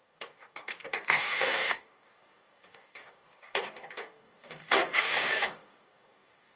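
Power screwdriver backing out the mounting screws of a fireplace control board: two steady motor runs of under a second, each preceded by a cluster of clicks and stuttering short starts.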